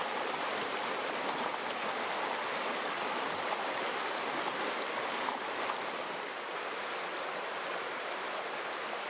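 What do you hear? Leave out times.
Shallow mountain creek flowing over cobbles and boulders.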